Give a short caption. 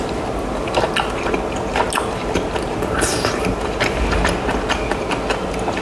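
A person chewing and eating spoonfuls of sujebi, chewy hand-torn dough soup.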